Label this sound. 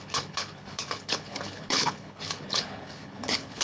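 spoon and pot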